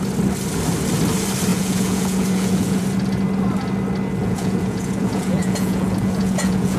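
Cabin running noise of a JNR 781-series electric multiple unit at speed: a steady low hum over a continuous rumble, with a few short clicks near the end.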